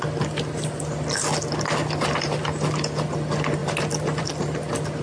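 A person chewing a bite of crisp pan-fried potato dumpling: faint crunchy clicks in quick succession, thickest about one and a half seconds in.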